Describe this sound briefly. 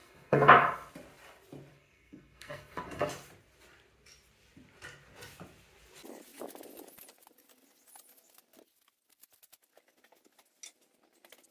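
Hammer driving nails into pallet timber.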